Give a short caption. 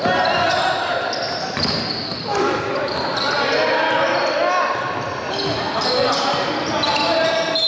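Indoor basketball game: voices calling out over a basketball bouncing on the hardwood court, echoing in the hall.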